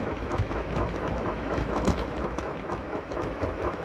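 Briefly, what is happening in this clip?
Model class 44 steam locomotive 044 404-2 running light on a model railway: a steady crackling rolling noise from its wheels on the rails, scattered with sharp clicks as it runs over rail joints and points. The loco's sound is in a coasting phase, with only subdued steam sound.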